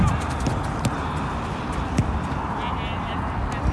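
Footballs being kicked and dribbled on artificial turf: a handful of sharp, separate thuds of foot on ball, over faint distant voices.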